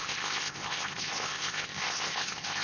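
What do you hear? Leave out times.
Hands crumbling soft red dirt into a tub of muddy water, with splashing, sloshing and trickling as the wet chunks break apart and the hands stir the water.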